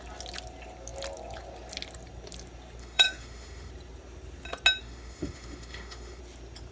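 A plastic fork clinks twice against a bowl of pasta, about three and four and a half seconds in, each clink with a brief ring.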